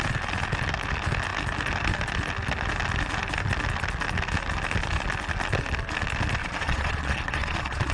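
Motorcycle engine running steadily while riding along, under heavy wind rush on the microphone.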